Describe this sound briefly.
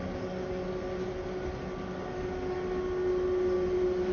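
Airport people-mover train running at speed, heard from inside the car.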